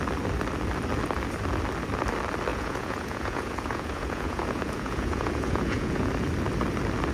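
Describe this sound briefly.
Storm rain falling steadily and splashing on the ground, with scattered sharper drop impacts standing out.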